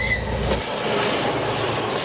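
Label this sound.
freight train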